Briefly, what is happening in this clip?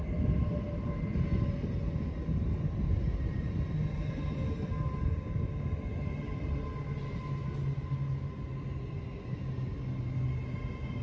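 A passenger train running at close range: a steady low hum with high, steady whining tones from its traction equipment.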